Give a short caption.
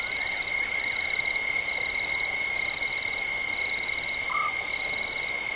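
Night chorus of frogs and insects by the water.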